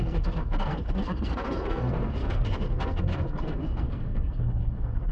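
Steady low road and engine rumble inside a moving car, with indistinct talk mixed in.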